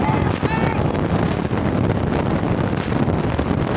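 Wind buffeting a phone's microphone: a loud, steady rumbling noise, with faint crowd voices underneath in the first second.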